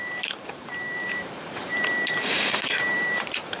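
Soft mouth clicks and smacks of chewing a sticky rice-cake bread, a few scattered clicks with a short rustle near the middle. A faint high tone comes and goes about four times underneath.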